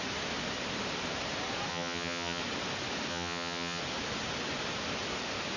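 Waterfall: a steady, unbroken rush of water falling over rock.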